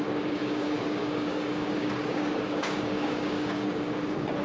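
Chalk tapping and scratching on a chalkboard while a dashed circle is drawn, with one sharp tap a little before the three-second mark. Underneath, a steady room hum holds one constant pitch over a hiss.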